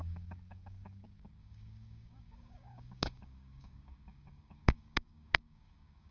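Hens clucking, with a run of small ticks early on; then a hen pecks at the camera, a single sharp tap and, about four and a half seconds in, three loud taps in quick succession.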